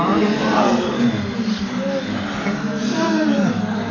Speech > Conversation / Crowd
Group Of People Returning From A Trance State
Medium-small group of people (males and females) acting as if just and slowly returning from a trance state, confusing and barely recovering conscience. Gear: Zoom H4n XY Built-In Capsules Processed to reduce the width
crowd, female, moan, sect, wake, zombie